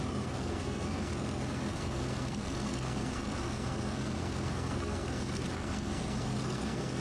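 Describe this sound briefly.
Kubota M4-071D diesel tractor running steadily at a constant engine speed, driving a Woods BW12 batwing rotary mower.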